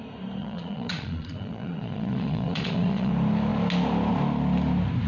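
Plastic N-scale Kato Unitrack model railway track handled and pushed along a ceramic tile floor, with a few sharp clicks of track against the tile. A low rumble swells through the middle and fades near the end.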